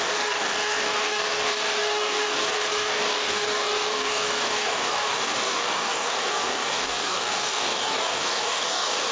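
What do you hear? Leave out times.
Kubota four-row combine harvester running steadily while cutting lodged rice.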